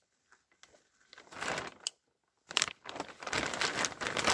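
Heavy black plastic drum liner crinkling as it is handled: a short bout about one and a half seconds in, then steady crinkling from about three seconds on.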